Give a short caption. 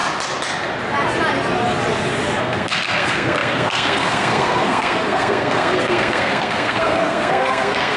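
Ice hockey rink during play: voices of players and spectators chattering throughout, with a few sharp knocks of puck or sticks against the boards.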